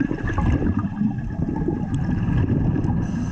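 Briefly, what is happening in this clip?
Muffled water noise picked up by a camera held underwater.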